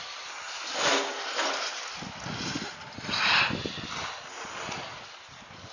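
Skis scraping and hissing on packed snow as skiers pass by, with two louder swooshes about one and three seconds in.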